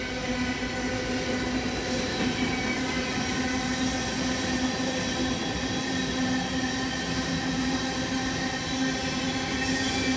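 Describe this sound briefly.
Norfolk Southern EMD SD70ACe diesel locomotive rumbling in and sounding its horn for the grade crossing.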